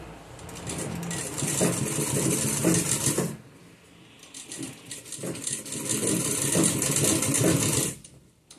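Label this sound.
sewing machine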